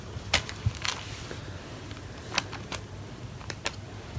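Several short, light clicks and taps, scattered irregularly, over a faint low steady hum; no meowing.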